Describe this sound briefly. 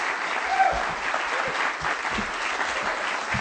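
Audience applauding.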